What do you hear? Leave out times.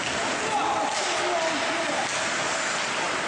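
Ice hockey game sound in an indoor rink: a steady noisy background of skates and play, with shouted calls from players or spectators a few times and occasional knocks of sticks and puck.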